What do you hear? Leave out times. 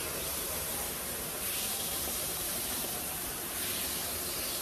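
Smashed beef patties sizzling on a steel flat-top griddle, a steady hiss, with occasional sharp clicks of metal tools on the plate.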